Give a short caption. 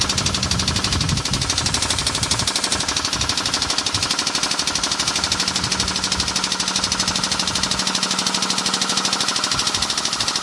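Air-over-hydraulic jack's air-driven pump chattering rapidly and evenly as it presses a cast iron valve sleeve out of a steam stoker engine's cylinder head.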